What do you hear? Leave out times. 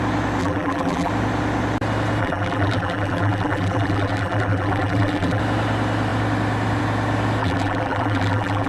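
Diesel engine of a turntable-ladder fire truck running at a steady speed with a constant hum, powering the ladder's hydraulics as the ladder moves.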